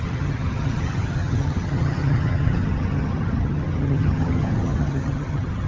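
Low engine rumble of road traffic, a motor vehicle's hum swelling about halfway through and then fading.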